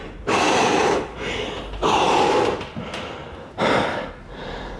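A man breathing hard after an all-out set of weight training: deep, noisy breaths, the strongest about every second and a half, with softer breaths between.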